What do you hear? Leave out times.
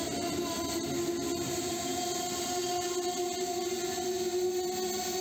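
Amtrak Northeast Regional passenger train passing close by, Amfleet cars rolling past.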